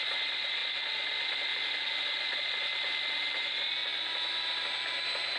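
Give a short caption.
Handheld die grinder running at high speed with a thin bit cutting into a rubber stopper turning in a lathe chuck: a steady high-pitched whine over a low machine hum.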